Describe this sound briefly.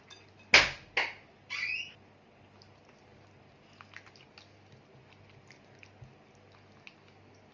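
A hand working a wet, oily spice marinade into whole fish in a glass bowl: faint squelches and small clicks.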